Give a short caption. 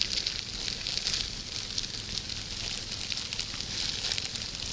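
Plastic bag of wheat flour rustling and crinkling as the flour is poured out of it into a tin: a steady crackly hiss with small crinkles.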